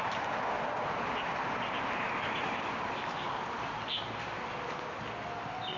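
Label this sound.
bird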